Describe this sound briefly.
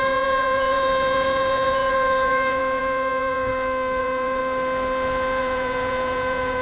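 Wind rushing over an RC flying wing's onboard camera in flight, with faint regular ticking.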